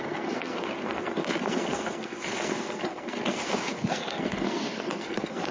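Mountain bike rattling down a dirt singletrack, heard muffled from a phone tucked in the rider's jersey, with sharp knocks over bumps, the loudest about five seconds in.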